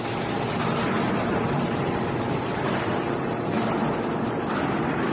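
Hydraulic scrap metal baler running, its hydraulic pump giving a steady drone while the ram pushes a compressed bale of metal shavings out of the chamber, with a few faint knocks.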